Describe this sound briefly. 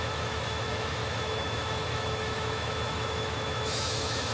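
CRRC CDA5B1 (SRT QSY class) diesel-electric locomotive idling at a standstill: a steady engine rumble with a constant whine on top.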